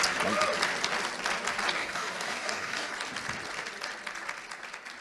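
Audience applauding, with a voice or two calling out near the start. The clapping fades steadily away to nothing by the end.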